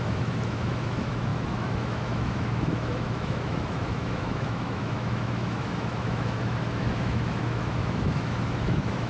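Motorboat's engine droning steadily while under way, a constant low hum, with wind noise on the microphone and water rushing along the bow.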